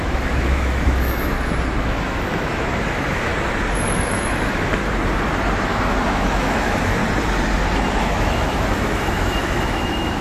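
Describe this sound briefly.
Steady city traffic noise: cars and vans passing on a busy multi-lane street, with a faint high whine in the later part.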